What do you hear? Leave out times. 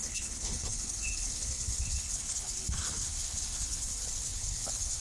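Steady hiss of lawn sprinklers spraying water over grass and flower beds, over a low uneven rumble.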